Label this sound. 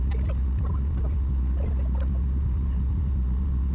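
boat engine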